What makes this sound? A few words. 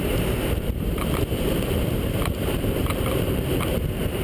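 wind noise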